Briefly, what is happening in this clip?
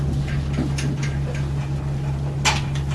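A steady low hum during a pause in speech.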